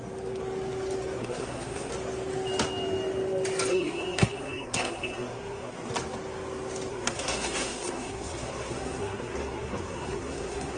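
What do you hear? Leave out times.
Microwave oven being worked and trays of meatballs handled: sharp clicks and knocks of the oven door and the trays over a steady hum.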